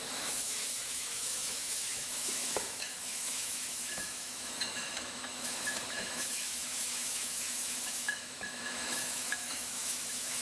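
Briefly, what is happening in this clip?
Bottle labelling machine and conveyor of a wine bottling line running: a steady hum under a constant hiss, with scattered clicks and knocks.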